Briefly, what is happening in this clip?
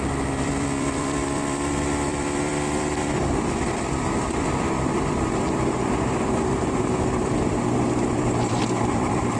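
Aprilia RS125's two-stroke single-cylinder engine running under way, heard from the rider's seat.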